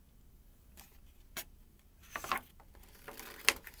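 A picture book's page being turned by hand: a few short paper rustles and a sharp tick near the end.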